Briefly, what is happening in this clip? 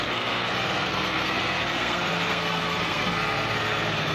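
Tractor diesel engines running steadily at low revs, loader and trolley tractor working together.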